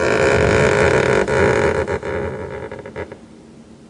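Fingertip sliding down the surface of a painted pinstriping panel as a guide while the brush pulls a line, a steady rubbing noise that stops about three seconds in. This noise is usually a sign of a clean surface.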